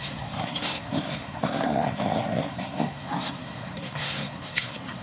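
Boston terrier puppy and dogs making small snuffling and grunting noises, with scattered light clicks. The noises are loudest around the middle.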